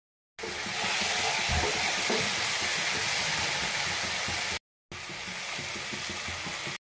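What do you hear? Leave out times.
Spiced masala sizzling and frying in a nonstick pan while a spatula stirs it.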